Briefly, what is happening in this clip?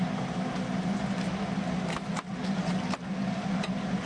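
Metal tongs clicking and scraping against a wire cooling rack as whole fried chickens are lifted and stacked, over a steady low machine hum.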